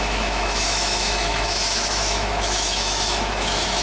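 Servo motors of a small humanoid robot whirring in repeated short spells, about one a second, as it shifts its legs and body to climb steps.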